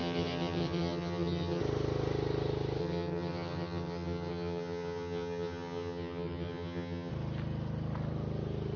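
AGROTK QH12 mini excavator's small engine running steadily at a constant speed, with no revving.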